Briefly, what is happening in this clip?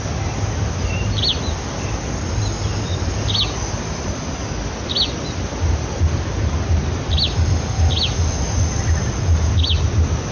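Insect chorus.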